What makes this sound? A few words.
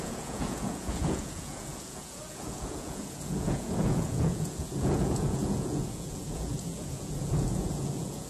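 thunder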